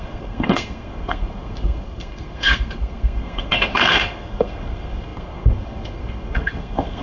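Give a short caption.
Metal kitchen utensils clattering: light clicks and taps as a knife is handled.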